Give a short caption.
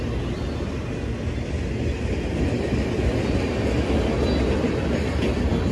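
Cars of a CN mixed freight train rolling past on the rails: a steady rumble of steel wheels on track, with occasional clicks.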